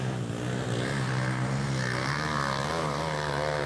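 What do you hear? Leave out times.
Dirt bike engine revving hard under load on a steep dirt climb, its pitch rising and falling again and again as the throttle is worked.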